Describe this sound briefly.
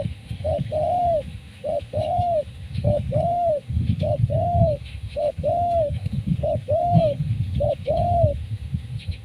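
Spotted dove cooing in fast runs of short, arched notes.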